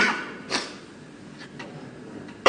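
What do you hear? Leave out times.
A person coughing.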